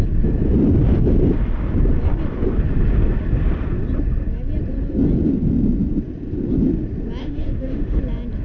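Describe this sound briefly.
Wind buffeting the microphone of a camera flying with a tandem paraglider in flight.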